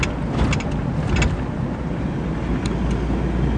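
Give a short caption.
Cabin noise from inside a moving vehicle: a steady engine and road rumble.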